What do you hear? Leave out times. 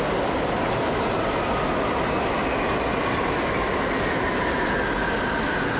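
R62A subway train pulling into an underground station, its wheels and running gear rumbling loudly, with a whine that falls in pitch as it slows.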